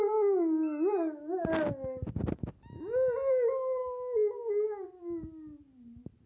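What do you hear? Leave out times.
Rottweiler howling in about eight long howls with short breaks between, each sliding down in pitch, set off by a squeaky toy.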